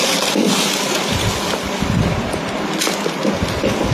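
A clear plastic bag crinkling and rustling as it is handled, with a few sharp clicks.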